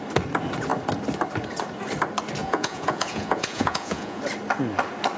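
Table tennis rally: the celluloid ball clicking sharply off the players' paddles and the table, several clicks a second in an uneven rhythm.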